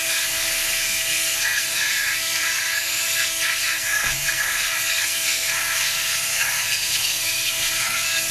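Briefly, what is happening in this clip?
A power tool running steadily with a constant hum and hiss.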